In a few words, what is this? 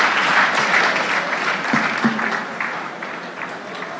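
audience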